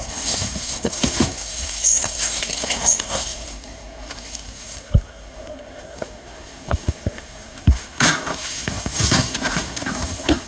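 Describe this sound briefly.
Empty plastic ink bottles being handled and shifted in a cardboard box, with irregular hollow knocks and clicks and some rustling of plastic bags.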